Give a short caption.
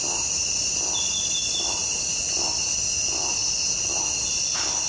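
Insects, likely crickets, chirping in a steady high chorus.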